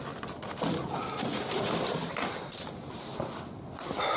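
Cardboard fireworks box in a wire-mesh cage being handled and pulled at: scattered, irregular clicks, scrapes and rustles of cardboard and wire.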